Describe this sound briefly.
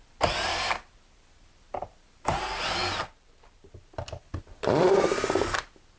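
Cordless drill-driver backing the screws out of the melamine formwork on a concrete worktop's edge.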